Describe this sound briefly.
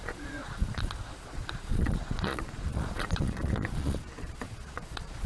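Wind buffeting a small keychain camera's microphone, an uneven low rumble, with scattered clicks and knocks from the model plane being handled.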